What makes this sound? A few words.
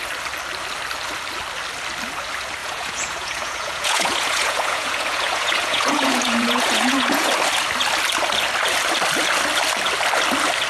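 river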